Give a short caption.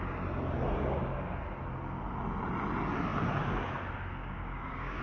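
Road traffic: several cars passing one after another, each a swell of tyre and engine noise that rises and fades.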